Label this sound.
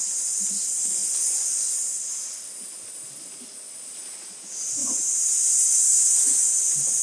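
hiss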